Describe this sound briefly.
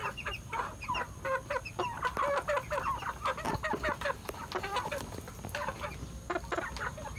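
Chickens clucking close by, with many short calls scattered throughout.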